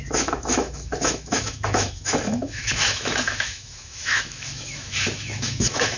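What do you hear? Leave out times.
Hand work on motorcycle fittings.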